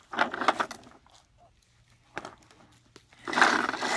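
Hard plastic wheels of a toddler's foot-pushed ride-on toy tractor rolling and scraping over asphalt, in short bursts. There are two near the start, a single click in the middle, and a longer, louder stretch in the last second.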